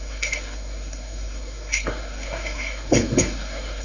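A mug set down on a table: a sharp knock about three seconds in, with a lighter second knock just after it. It is preceded by a few faint clicks.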